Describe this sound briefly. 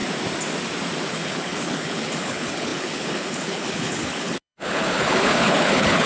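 Steady rush of river water.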